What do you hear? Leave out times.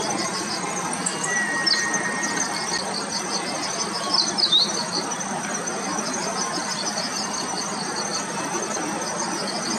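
A steady, high pulsing trill of crickets, over which a meadow bunting gives a handful of short, sharp call notes, singly or two or three in quick succession.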